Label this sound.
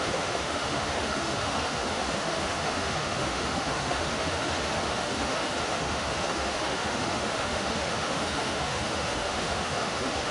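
rushing water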